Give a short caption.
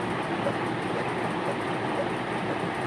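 Steady rushing background noise with no clear source.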